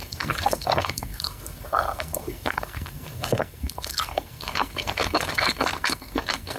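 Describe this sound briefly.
Close-miked chewing of spicy Indonesian meatballs (bakso mercon) and noodles in sauce: a steady run of irregular wet mouth clicks and smacks.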